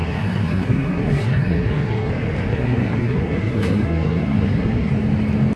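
Steady outdoor background noise of road traffic, with a constant low hum underneath. The sound drops out completely for an instant near the end.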